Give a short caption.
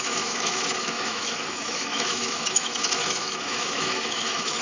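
Super 8 film projector running: a steady mechanical clatter from the film-advance mechanism with a high hiss.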